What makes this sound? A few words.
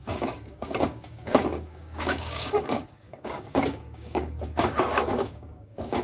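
spatula stirring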